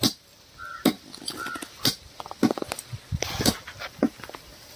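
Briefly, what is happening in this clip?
Meat cleaver chopping a country chicken into pieces on a wooden chopping block.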